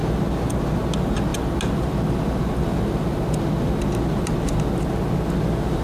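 Scattered faint clicks and ticks as a laser head mount is hand-tightened onto a CNC router's spindle holder, over a steady low background hum.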